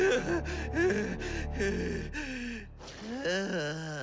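Several voices gasping and sighing out of breath, a string of short breathy sounds, then one longer drawn-out groan near the end: tired, disappointed students after a failed attempt.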